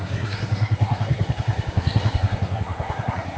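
An engine running steadily at idle, a fast, even low throb. From about two and a half seconds in, short rising chirps repeat two or three times a second over it.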